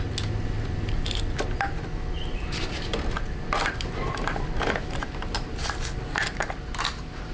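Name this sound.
metal tools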